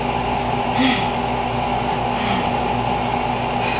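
A woman catching her breath after a set of jumping jacks: a few short, breathy exhalations over a steady background hum.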